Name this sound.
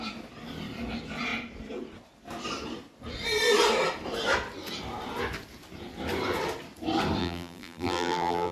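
pig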